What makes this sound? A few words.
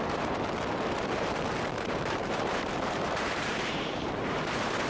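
rushing noise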